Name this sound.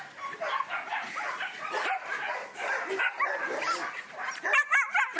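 puppy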